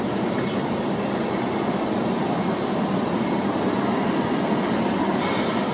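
Steady background noise, an even rumble and hiss with no distinct events.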